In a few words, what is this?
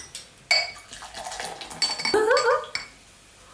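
beer bottle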